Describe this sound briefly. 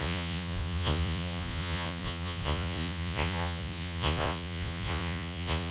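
Strips of Korean fishcake (eomuk) stir-frying in a soy and syrup sauce, sizzling steadily while two wooden spatulas stir and toss them.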